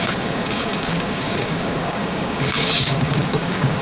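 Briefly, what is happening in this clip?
Square origami paper being folded and creased by hand on a wooden tabletop: intermittent rustling and scraping as fingers run along the folds, with a few light clicks and taps.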